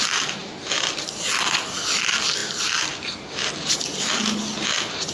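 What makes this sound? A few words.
chewing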